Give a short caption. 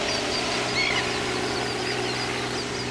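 Many birds calling in short, high chirps over the steady drone of a helicopter.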